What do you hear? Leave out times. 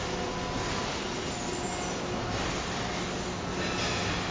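Cincinnati 175-ton hydraulic press brake running, with a steady hum from its 30 HP pump motor.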